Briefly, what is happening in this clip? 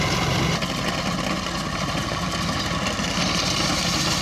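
Tractor diesel engine running steadily under load while driving a front-mounted reaper that cuts standing wheat.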